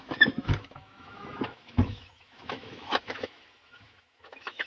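A person getting off a bed and moving about a small room: scattered knocks, thumps and rustles.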